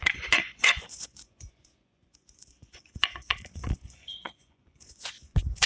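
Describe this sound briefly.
Irregular rustling, scraping and knocking from hands moving things about on a wooden table top.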